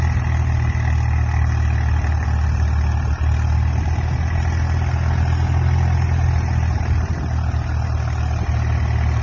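Swaraj 744 tractor's three-cylinder diesel engine running steadily under heavy load, pulling a fully loaded soil trolley hard enough that the front wheels lift off the ground.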